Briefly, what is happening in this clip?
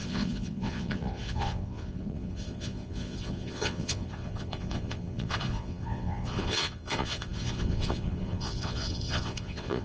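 Hands pressing and working a woven placemat strip onto the side of a cardboard basket: scattered small clicks, crackles and scrapes.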